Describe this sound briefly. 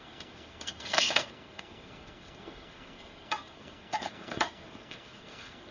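Folding stainless-steel wood stove being taken apart by hand: thin metal panels and hinges clinking and clattering in irregular bursts, a few clanks ringing briefly.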